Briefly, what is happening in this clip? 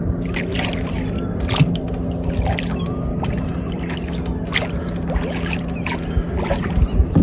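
A single paddle dipping and pulling through calm water as a small boat is paddled.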